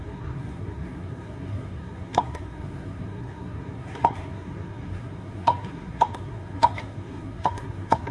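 Keypad of an INJES fingerprint access-control terminal beeping as keys are pressed to enter an ID number and password: about ten short beeps of the same pitch, two spaced apart, then about two a second.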